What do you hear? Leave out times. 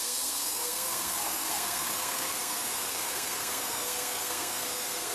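Greenworks 2300 PSI electric pressure washer spraying through a 15-degree nozzle.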